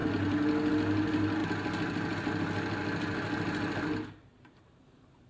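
Elna Lotus SP sewing machine running steadily, sewing a wide zigzag satin stitch, then stopping abruptly about four seconds in.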